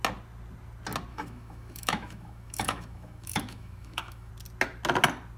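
A 10 mm socket wrench loosening a car battery's negative terminal nut: irregular sharp metallic clicks and clinks, about one or two a second.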